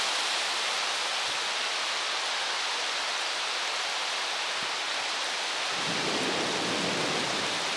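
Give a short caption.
Steady hiss of heavy rain falling during a thunderstorm.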